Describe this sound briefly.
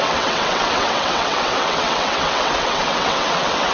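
Floodwater rushing down a flooded street: a steady, unbroken rush of flowing water.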